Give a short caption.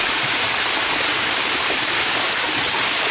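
Water from a small waterfall cascading over a rock face: a steady, bright rushing hiss that does not change.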